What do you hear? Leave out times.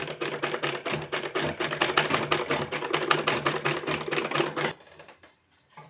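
Sewing machine stitching in short bursts of rapid clicking, with single clicks and knocks between.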